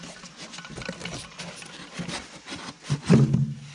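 Cardboard box flaps rustling, crackling and scraping as a new thermostat housing is lifted out of its packaging, with scattered clicks from the part and the gloves. A short, louder low hum comes about three seconds in.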